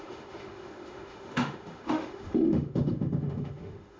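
Close, wet mouth sounds of eating soft boiled yam in sauce by hand. There are sharp smacks about one and a half and two seconds in, then a louder stretch of chewing in the second half.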